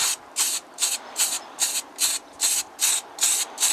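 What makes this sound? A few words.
spray paint can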